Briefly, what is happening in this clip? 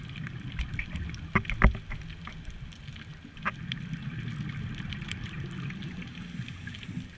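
Underwater sound heard through an action camera's housing.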